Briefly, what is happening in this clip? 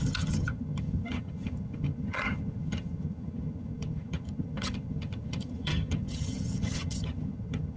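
A pen scratches on paper while a plastic Spirograph wheel is rolled round the inside of its toothed ring, the teeth ticking quickly as it goes.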